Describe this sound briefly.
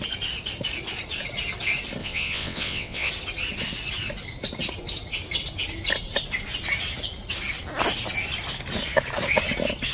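Steady high-pitched chirping, mixed with the rustle and crackle of leaves and dry litter as the camera is carried through the garden.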